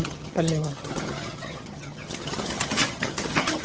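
Domestic pigeons moving about on a concrete rooftop: a run of light clicks and rustles in the second half, after a man's voice briefly at the start.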